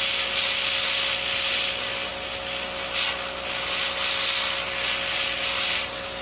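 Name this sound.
airbrush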